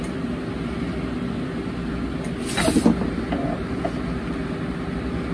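Steady low room hum, with one brief soft noise about halfway through.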